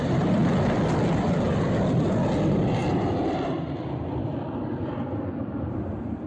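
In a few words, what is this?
jet engine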